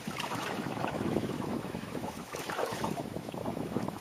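Wind buffeting the microphone, with choppy sea water lapping and slapping against a small boat.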